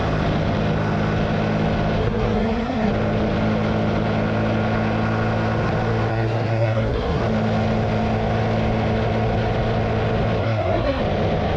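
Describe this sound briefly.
Archive AM60 125cc café racer's engine running while riding, its pitch stepping up and down a few times as the speed changes, with steady wind noise over it.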